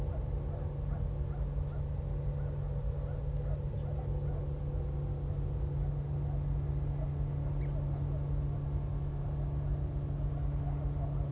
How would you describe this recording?
In the bank, Dogs barking, The distant sound of fishing vessels, Birds singing, Zoom H2n MS +XY